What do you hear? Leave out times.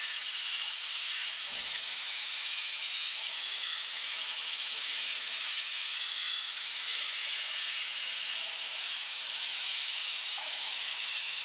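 Handheld angle grinder cutting into the steel of a car's front-end structure, running with a steady, high, hissing grind that does not let up.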